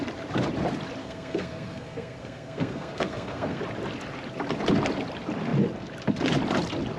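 Water slapping and lapping irregularly against the hull of a small drifting boat rocking on the swell, with wind on the microphone.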